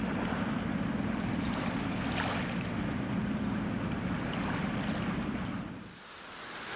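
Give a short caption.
Inland motor tanker's diesel engine droning steadily under load as it runs upstream, over the wash of river water and some wind noise.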